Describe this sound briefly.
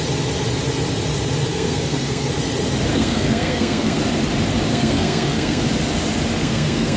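Steady airbase flightline noise: jet engines and ground support equipment running, the mix changing abruptly several times.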